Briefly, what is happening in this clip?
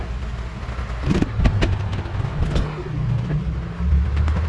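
A cloth pad rubbing over a vinyl sticker to press it onto a Sintra PVC foam board, with scattered clicks of handling, over a steady low rumble.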